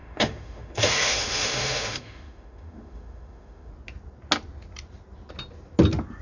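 Clicks and knocks of a car's wiper arm being worked on its splined spindle to reset its resting position, with a harsh scraping rasp about a second long near the start and a heavier knock near the end.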